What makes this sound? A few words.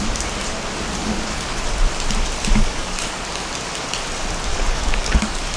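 rain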